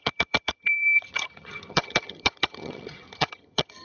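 Rapid pistol fire from an Atlas Gunworks Athena Tactical 9mm 2011: a quick string of about six shots, then a shot timer's short high beep about a second in, followed by another string of shots spaced less evenly.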